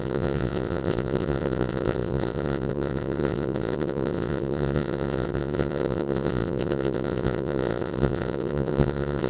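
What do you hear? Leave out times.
Steady wind rush and road rumble on the microphone of an action camera moving at racing speed in a bunch of road bicycles, with a few small knocks.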